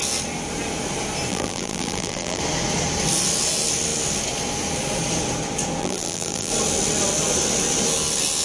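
Industrial overlock machine stitching a sleeve seam in short runs, its high whir coming and going over a steady din of other machines.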